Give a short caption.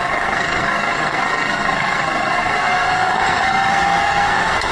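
Onboard sound of a Sodi rental kart's four-stroke engine running hard on track, its note swelling up and down in pitch as the kart slows for corners and accelerates out of them.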